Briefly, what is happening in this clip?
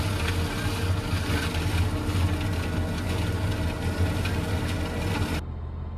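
Massey Ferguson tractor engine running steadily under load, driving a PTO-powered Kuhn flail mower that is chopping and mulching overgrown grass and brambles. The flail rotor's noise sits over the engine note throughout.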